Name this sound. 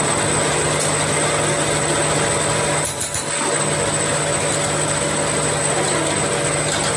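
lathe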